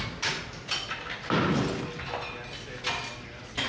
Soundscapes > Indoors
Gym machines and weights
This was recorded with an iPhone 14 Pro Recorded at the gym. Lots of sounds of machines and weights dropping, sounds like a warehouse or harbor.
loud, metallic, annoying